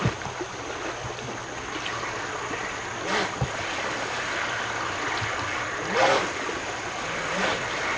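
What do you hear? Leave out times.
Creek water rushing over a shallow rocky riffle, with a small RC jet boat running through it: its 540 electric motor and 28 mm jet drive whining, and a few louder surges as it pushes through the rapids.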